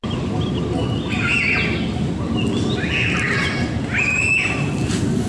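Outdoor ambience of birds chirping in short, repeated calls over a steady low background rumble, after half a second of dead silence at the very start. A single sharp click comes about four and a half seconds in.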